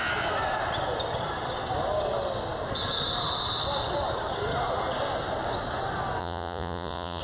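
Basketball bouncing on a hardwood court during a game, with voices of players and spectators echoing through a large gym.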